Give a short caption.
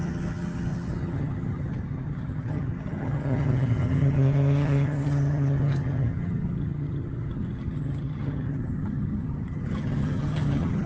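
Tuned Peugeot 206 2.0 HDi four-cylinder turbodiesel being driven hard, its pitch rising and falling repeatedly, heard loudly from inside the car.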